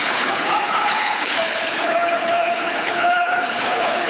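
Ice hockey play in an arena: crowd noise over sharp knocks of sticks and puck against the boards, about three in the first second and a half. From about one and a half seconds in, a long held note sounds over the crowd.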